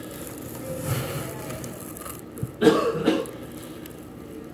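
A person gives a short throat-clearing cough about two and a half seconds in.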